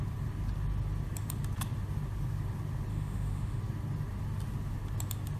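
A few sharp computer mouse clicks, a small cluster about one to one and a half seconds in and another near the end, over a steady low hum.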